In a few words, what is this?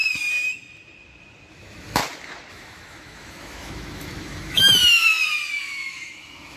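fireworks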